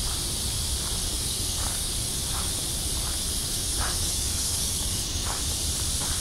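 Steady high-pitched hiss of a summer insect chorus, with a low rumble underneath and faint short taps, roughly one or two a second, from footsteps of someone walking.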